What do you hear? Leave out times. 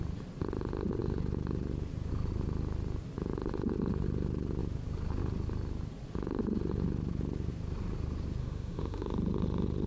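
Domestic cat purring steadily.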